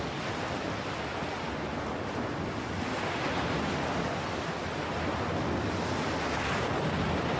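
Ocean surf washing onto a beach, with wind buffeting the microphone. The wash swells about three seconds in and again near the end.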